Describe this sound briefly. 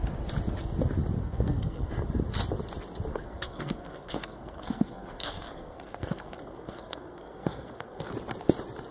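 Footsteps on a hiking trail, a quick irregular series of light crunches.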